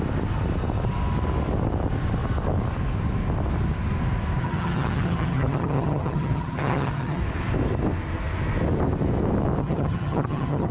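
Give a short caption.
Wind buffeting a helmet-mounted microphone during a ride on a Sur Ron Light Bee X electric dirt bike, a steady loud rumble, with a thin whine from the electric motor rising and falling with speed.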